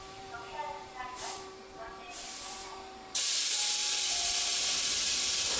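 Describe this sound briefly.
Tobu 800-series electric railcar standing at a station, with a faint steady tone from its equipment.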